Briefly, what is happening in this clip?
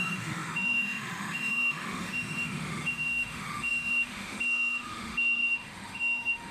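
Diesel engine of an FTMH FTF 33-12 heavy forklift running and revving as the machine manoeuvres.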